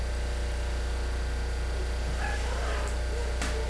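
Steady low electrical hum with light hiss on a home-video recording. About two and a half seconds in there is a faint, brief wavering sound, and a single click comes shortly before the end.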